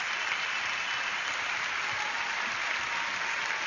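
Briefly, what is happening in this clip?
Large concert-hall audience applauding, dense and steady.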